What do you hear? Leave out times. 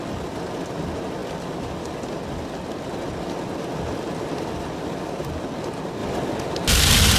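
Steady rain with the low rush of water and traffic on a flooded road.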